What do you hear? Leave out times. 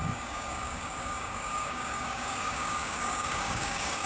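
Electric-hauled freight train approaching: rail and wheel noise grows steadily louder.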